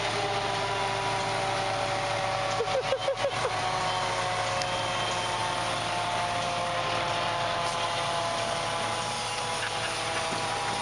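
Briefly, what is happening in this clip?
A fire engine's mechanical siren winding down, one long wail that falls slowly and steadily in pitch, over diesel fire-engine engines idling.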